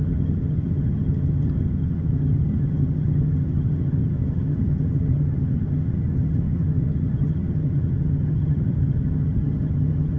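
Steady low rumble of jet engines and rushing air heard inside an airliner cabin in flight.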